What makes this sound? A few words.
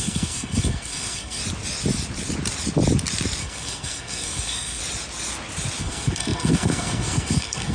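spray can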